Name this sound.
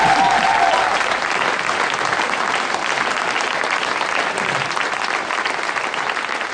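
audience applause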